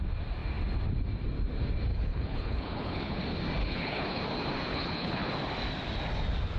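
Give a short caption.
Airbus A400M turboprop transport flying low past: loud, steady engine and propeller noise.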